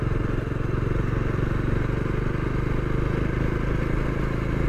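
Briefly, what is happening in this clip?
Bajaj Dominar 400's single-cylinder engine running under way.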